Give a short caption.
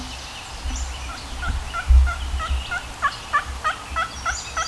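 Wild turkey calling.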